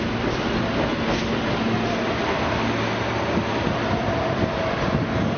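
New York City subway train of stainless-steel cars rolling along a station platform at close range: a steady, loud rumble of wheels on rail with a faint steady motor hum.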